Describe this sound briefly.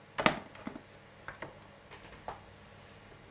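Handling noises on a desk.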